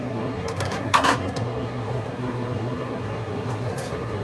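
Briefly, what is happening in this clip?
A steady mechanical hum, with a few small clicks and taps as parts inside an opened iPad are handled.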